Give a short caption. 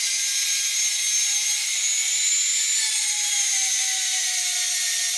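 Electric angle grinder with an abrasive disc grinding the metal body of a pneumatic nailer, its whine dipping and rising with the pressure.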